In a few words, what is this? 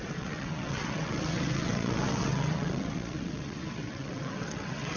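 engine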